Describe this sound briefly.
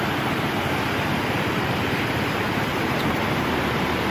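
Steady rushing of a muddy floodwater torrent pouring under and against a bridge.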